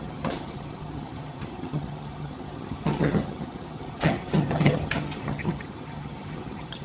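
Puppy and large tabby cat wrestling on a hardwood floor: a short flurry of knocks and scrabbling paws about halfway through, with the puppy vocalizing briefly.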